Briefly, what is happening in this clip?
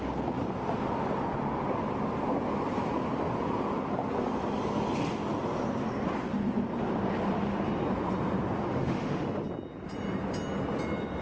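Baltimore Light Rail cars running on the tracks, with steady wheel and running noise.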